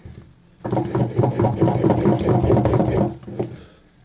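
Thick bean batter being beaten by hand in a bowl: quick, rhythmic slapping strokes that whip it fluffy, stopping about three seconds in, then a single knock near the end.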